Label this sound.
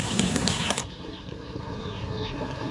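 birds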